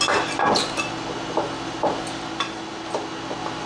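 Kitchenware being handled on a counter: a ceramic baking dish and metal measuring spoons knocking and clinking. A few sharper knocks come in the first second, then only scattered faint ticks.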